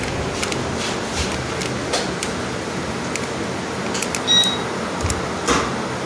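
Steady room hum with a few light knocks on the counter, the clearest near the end, and a short high beep about four and a half seconds in.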